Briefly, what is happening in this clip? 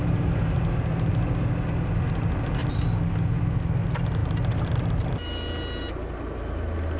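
Volvo F12 truck's diesel engine droning steadily, heard from inside the cab while driving.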